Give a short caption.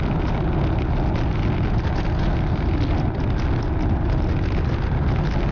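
Wind rushing over the microphone and road noise from a bicycle coasting downhill at about 20 mph on rough, patched pavement. Frequent small rattles from the bike run through it.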